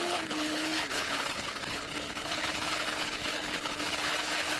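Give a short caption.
Onboard sound of a sport motorcycle's engine at racing speed on track, its note climbing hard under acceleration and dropping sharply at gear changes and braking for corners.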